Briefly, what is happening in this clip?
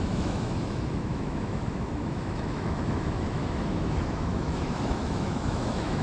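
Ocean surf breaking on a sandy beach, with wind buffeting the microphone.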